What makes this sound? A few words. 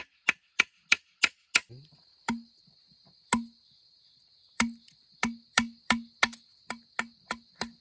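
hammering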